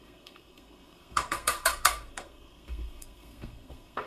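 Metal kitchen utensils and dishes clattering: a quick run of five or six sharp clinks about one and a half seconds in, then a dull thump a second later and a short clink near the end.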